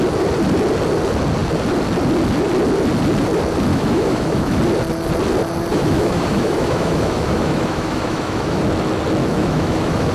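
Electric motor and propeller of a small foam RC plane, heard through its onboard keychain camera, running under heavy wind rush, with a faint whine that comes and goes as the throttle changes.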